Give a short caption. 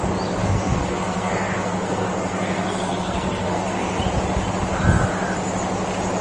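Outdoor ambience of short chirping animal calls over a steady low hum and hiss.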